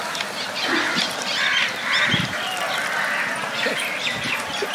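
Crows cawing in the background, a call loudest about two seconds in.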